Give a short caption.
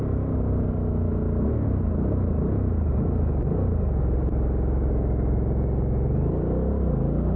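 Harley-Davidson Sportster S's Revolution Max 1250 V-twin running on its stock exhaust while the bike is ridden.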